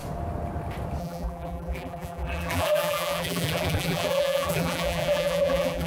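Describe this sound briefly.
1971 Yamaha CS200 two-stroke twin being bump-started.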